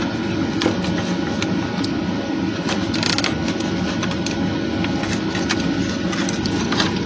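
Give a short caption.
Handling of a Stylophone's plastic case and circuit board: a few scattered light clicks and knocks of plastic parts as it is fitted back together.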